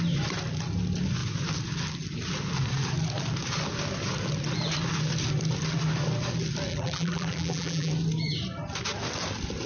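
Dry sand-cement chunks crumbling and crunching under the fingers: a continuous gritty crackle with scattered sharp snaps, over a steady low hum.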